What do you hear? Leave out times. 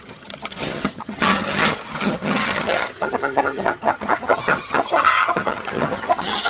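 A flock of chickens and roosters clucking and calling.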